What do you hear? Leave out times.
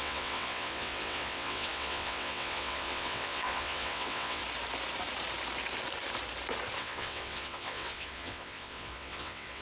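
Steady low sizzle of diced chayote, shrimp and sliced carrots cooking in a little liquid in a ceramic nonstick pan. A few light clicks, about three in all, as a wooden spatula touches the pan.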